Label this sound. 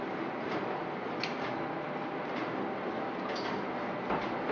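packing machine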